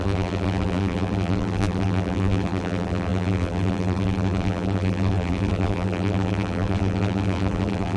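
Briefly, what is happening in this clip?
Electric motor and propeller of an FMS 1400mm Spitfire RC model at steady cruise throttle, a constant humming drone heard from the cockpit-mounted FPV camera.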